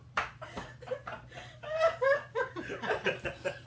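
A man and a woman laughing in short, broken fits that swell about halfway through.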